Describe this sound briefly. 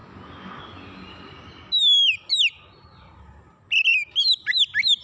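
Male Oriental magpie-robin (kacer) singing.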